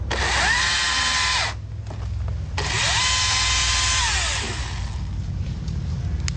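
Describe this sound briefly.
Husqvarna T536LIXP battery chainsaw cutting through branches in two bursts, each time winding up quickly to a steady high whine and winding down again when released. A low engine hum continues underneath.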